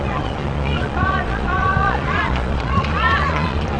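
Several high-pitched shouted calls from voices on a football pitch, coming in short bursts through the second half, over steady outdoor wind noise.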